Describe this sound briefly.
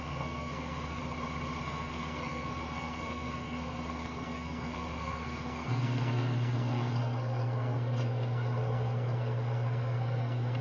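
Horizontal metal-cutting bandsaw running with a 14 TPI bi-metal blade, cutting half-inch-thick steel angle iron.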